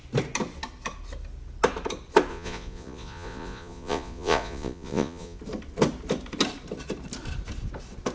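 Screwdriver turning out small screws from an HP Officejet 6500 printer's plastic frame: a string of faint, irregular clicks and ticks, with a couple of sharper ones about two seconds in.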